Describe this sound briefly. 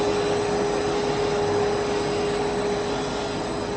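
Stretch film production line machinery running: a continuous blowing hum with a steady mid-pitched whine.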